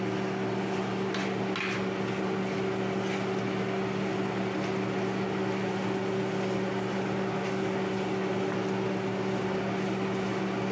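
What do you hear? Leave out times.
A steady mechanical hum with a few low tones held throughout. Metal tongs clink sharply against the skillet a couple of times as the linguine is tossed.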